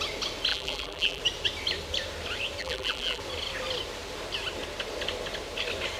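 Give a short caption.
Small birds chirping in quick runs of short, high calls over a steady outdoor background hiss.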